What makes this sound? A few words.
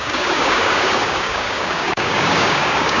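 water noise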